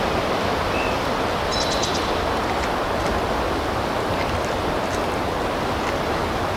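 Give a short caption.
Steady, even rushing noise outdoors.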